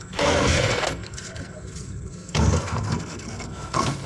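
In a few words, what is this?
hand tools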